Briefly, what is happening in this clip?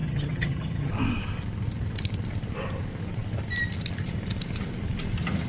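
A steady low engine rumble, with faint clicks of tackle and fish-grip pliers being handled over it.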